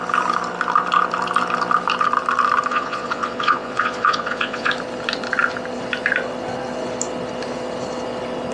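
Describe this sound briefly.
De'Longhi La Specialista espresso machine brewing a shot: espresso pours and drips from the portafilter into a cup over the steady hum of the machine.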